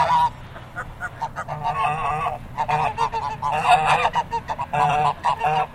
Quartier des Bruyères, Ottignies-Louvain-la-Neuve, Belgique - Unhappy geese
Near the lake, geese are unhappy of my presence. Fshhhh !
Ottignies-Louvain-la-Neuve, Belgium